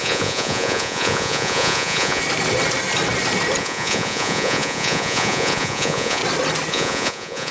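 OCS12 paper cup making machine running, making 6 oz paper cups: a steady, fast mechanical clatter of rapid clicks from its cup-forming mechanism, a little quieter near the end.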